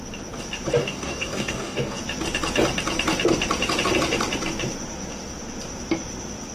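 Domestic sewing machine stitching: a quick, even run of needle-stroke ticks starts about half a second in and stops about four and a half seconds in, with a few louder knocks during the run and one more knock shortly after it.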